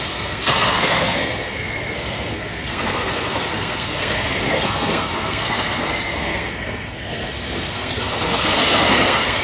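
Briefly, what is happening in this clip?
Small waves breaking gently at the shoreline and washing up over shell-strewn sand in foam.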